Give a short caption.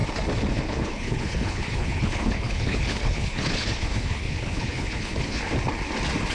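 Wind buffeting the microphone of a camera riding along on a mountain bike, with the bike clattering and rattling over rough trail.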